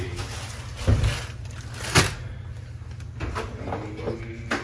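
Kitchen handling noises over a steady low hum: a dull thump about a second in, a sharp click a second later, and a couple of lighter knocks near the end.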